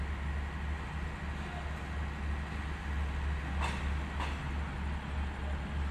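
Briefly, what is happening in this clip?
Diesel passenger train moving slowly through the station: a steady low rumble with an even throb.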